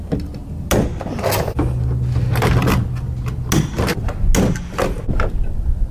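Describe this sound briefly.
Hand blind-rivet (pop rivet) gun in use: irregular sharp clicks and clacks as the handles are squeezed and the rivets set, with tools and an aluminium panel knocking on a plastic truck bed liner.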